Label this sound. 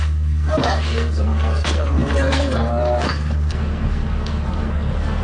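mechanical hum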